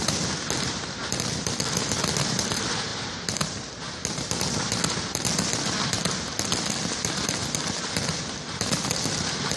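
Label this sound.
fireworks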